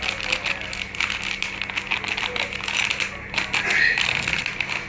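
A plastic spice packet crinkling and crackling in the hands as it is squeezed and shaken to pour powder into a glass, a rapid scatter of small crackles.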